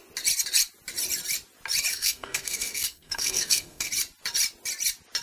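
A butcher's knife being honed on a sharpening steel: the blade is stroked quickly and evenly along the steel, a high scraping swish about two to three times a second.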